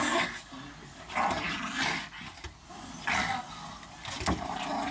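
Dogs growling in short bursts, about once a second, as they tug at a cloth in play. There is a sharp knock about four and a half seconds in.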